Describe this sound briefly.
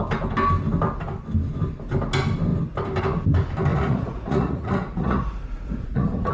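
Irregular metallic clicking and clunking as a radiator assembly key is turned inside cast iron radiator sections, tightening the connecting nipples to draw the sections together.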